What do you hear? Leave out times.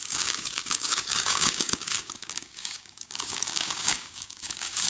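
Clear plastic packaging bag crinkling and tearing as it is cut open and pulled apart by hand. The rustling is irregular, with a couple of brief pauses.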